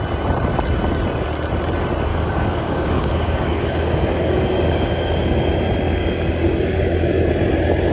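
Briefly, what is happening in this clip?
Steady running noise of a moving vehicle.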